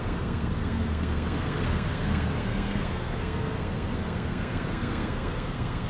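Steady street traffic noise: a low rumble with hiss that swells slightly a couple of times as vehicles pass.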